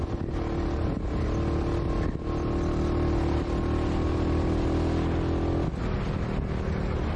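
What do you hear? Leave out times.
Go-kart engine running hard throughout, its pitch climbing and dropping several times as the kart accelerates and slows through the track.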